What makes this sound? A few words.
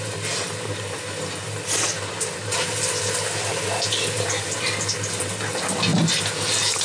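frying oil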